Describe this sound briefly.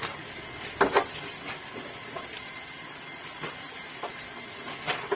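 Scattered light clicks and taps at irregular intervals as hands handle the metal valves, pipes and wiring inside an opened built-in gas hob.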